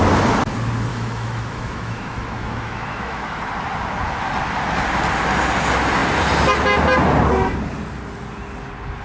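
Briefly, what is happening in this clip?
A passing road-race bunch and its following cars on a wet road.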